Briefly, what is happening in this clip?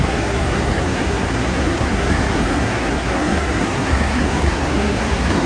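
Waterfall and river rapids rushing with a steady, even roar of water.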